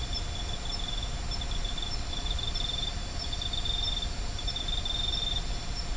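Night insects chirping in high trills that come and go in short runs, over the steady low hiss and rumble of a trail camera's microphone.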